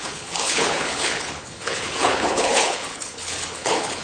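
Handling noise from a nylon backpack being moved and turned over on a table: a run of short fabric rustles and scrapes with light clicks from its zip pulls and strap fittings.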